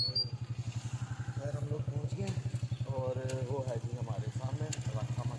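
Motorcycle engine idling with a steady, rapid beat.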